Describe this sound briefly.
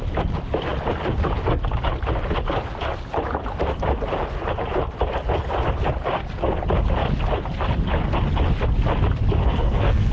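Wind buffeting the microphone of a camera mounted on a stand-up paddleboard, a loud steady rumble, mixed with water splashing from the paddle strokes and against the board.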